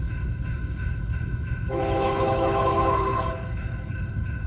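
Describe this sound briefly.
BNSF diesel freight locomotive's multi-note air horn sounding for a grade crossing: six blasts, some short and some long, over the steady low rumble of the approaching diesel engines.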